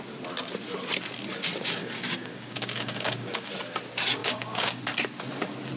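Scissors cutting a sticky note into a strip: faint, irregular snips and small paper rustles.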